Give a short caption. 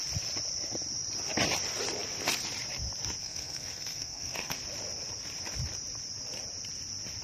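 Steady high-pitched drone of insects in the forest, unbroken throughout.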